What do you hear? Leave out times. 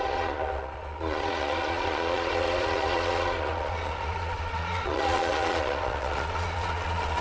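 Air horn of an approaching Union Pacific freight locomotive sounding a series of long multi-tone blasts with short gaps for a grade crossing, getting louder as the train nears. A steady low rumble from the train runs underneath.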